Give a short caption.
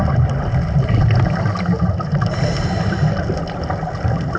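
Water noise, a muffled low rumble.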